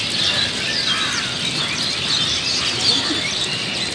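Many small birds chirping at once, a dense, steady chorus of short high calls over a faint outdoor hiss.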